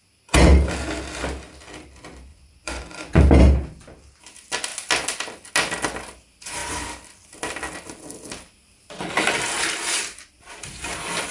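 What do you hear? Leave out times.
Hand-tool work on an old wooden cannon carriage: a nail puller prying at the nails and rusty iron strap. It is heard as irregular stop-start knocks, metal clinks and stretches of scraping.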